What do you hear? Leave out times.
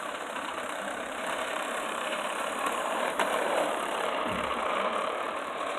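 Hornby Class 395 model train running on its track.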